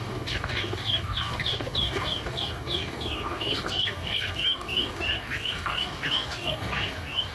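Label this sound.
duckling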